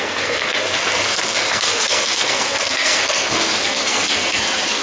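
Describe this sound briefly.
Semolina-coated cutlets deep-frying in hot oil in a kadai: a steady sizzle with many small crackles and pops.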